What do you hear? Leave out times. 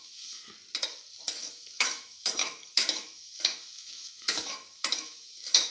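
Cubes of cottage cheese being stirred and fried in hot oil in a pan.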